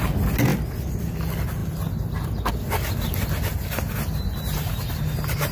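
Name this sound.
sponge scrubbing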